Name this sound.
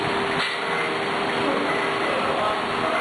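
fan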